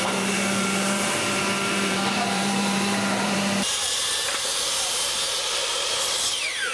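A handheld electric power tool runs steadily with a motor hum on a wood panel. About four seconds in, it gives way to a sliding compound miter saw cutting a board. Near the end the saw's motor winds down in a long falling whine after the trigger is released.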